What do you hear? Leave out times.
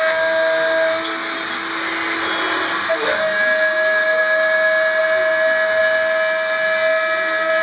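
Isel CNC gantry milling machine cutting aluminium.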